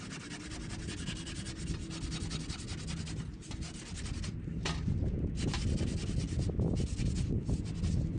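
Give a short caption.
A hand blade scraping along a peeled wooden walking stick in quick, repeated strokes to smooth the wood, with brief pauses between runs.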